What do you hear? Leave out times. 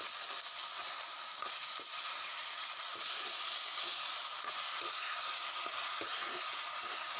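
Vegetables (ridge gourd and potato) sizzling in hot oil in an iron wok over a wood fire while being stirred with a metal ladle.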